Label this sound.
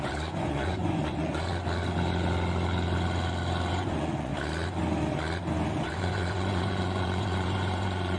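tractor engine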